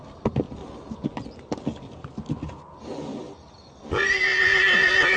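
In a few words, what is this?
horse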